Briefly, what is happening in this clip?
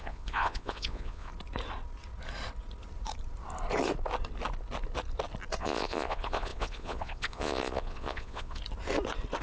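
Close-miked eating: noodles slurped from spicy malatang.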